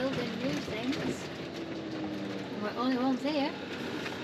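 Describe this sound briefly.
A motorhome driving slowly over a gravel track, heard inside the cab: steady engine and road noise with scattered short knocks and rattles. Quiet talk comes through at times.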